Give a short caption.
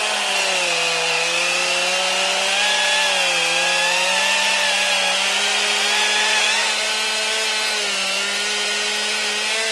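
STIHL chainsaws, the MS 261C petrol and the MSA 300 battery saw, cutting down through a large log at full power. They run steadily.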